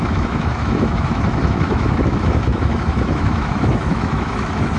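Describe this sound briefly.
Diesel engine of a 1995 International 4900 crane truck running steadily while the hydraulic crane boom is raised.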